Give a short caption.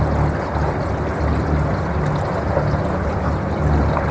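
Water rushing and lapping along the hull of an electric boat under way: a steady wash with a low, uneven rumble and no motor tone.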